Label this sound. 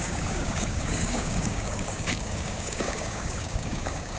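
wind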